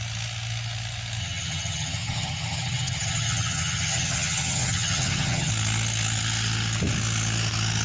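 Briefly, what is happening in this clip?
Mahindra 575 DI tractor's four-cylinder diesel engine running steadily under load while pulling a seven-disc harrow through ploughed soil, growing steadily louder as it approaches.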